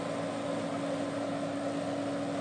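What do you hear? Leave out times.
John Deere 9600 Maximizer combine's 7.6-litre, 466-cubic-inch diesel engine and threshing machinery running steadily under load while harvesting wheat, with a steady hum over the engine noise.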